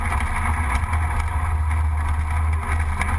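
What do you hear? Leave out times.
Gilera Runner 180 scooter's two-stroke single-cylinder engine running while riding at road speed, with road and wind noise.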